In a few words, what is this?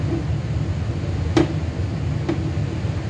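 knockout punch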